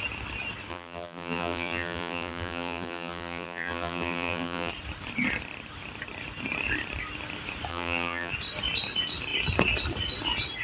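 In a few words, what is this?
insects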